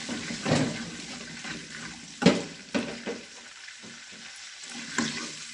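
Minced garlic and shallots frying in oil in a wok, a low sizzle, while a metal spatula scrapes and knocks against the pan as they are stirred; the sharpest knock comes about two seconds in.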